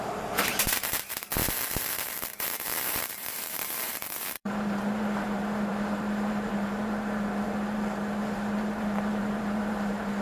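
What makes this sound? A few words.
welder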